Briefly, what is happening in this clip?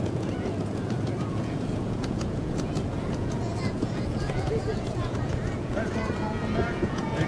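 A miniature ride-on train running with a steady low hum, under crowd chatter.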